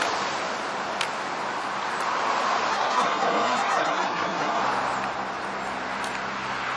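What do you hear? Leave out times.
Road traffic noise: a continuous rush of passing vehicles that swells and fades.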